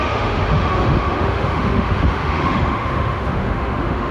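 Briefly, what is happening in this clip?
Boeing 777-300ER's GE90 jet engines on the landing rollout: a loud, dense rumble with a whine that falls steadily in pitch throughout.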